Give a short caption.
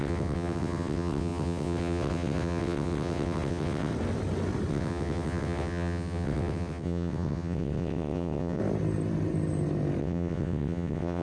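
Honda Grom mini bike engines revving as riders hold wheelies, the engine note climbing and falling again and again, with more than one bike running at once.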